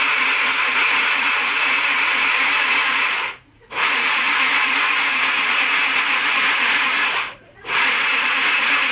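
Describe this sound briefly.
Small personal bottle blender running steadily, blending moringa leaves with water.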